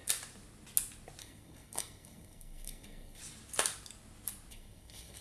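Small sharp ticks and paper crackles of release paper being peeled off adhesive foam squares and the squares pressed onto cardstock: about five distinct clicks, roughly a second apart, quiet.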